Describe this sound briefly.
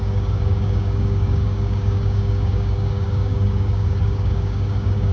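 Steady low mechanical hum with a couple of faint steady tones, unchanging throughout.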